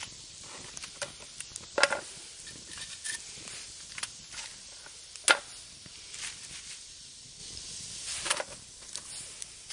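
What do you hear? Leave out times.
Small wood fire crackling.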